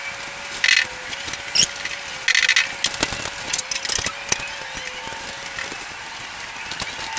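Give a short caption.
Plastic squeegee spreading wet epoxy over a fiberglass-covered surface: a run of short, irregular high-pitched squeaks and swishes, one stroke after another, over a faint steady hum.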